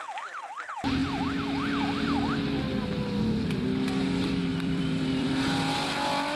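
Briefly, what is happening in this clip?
Rally cars at full throttle on a special stage: an engine revving hard and passing close.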